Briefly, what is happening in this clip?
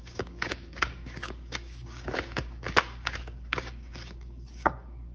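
Tarot cards being shuffled and handled: a run of irregular soft flicks and taps.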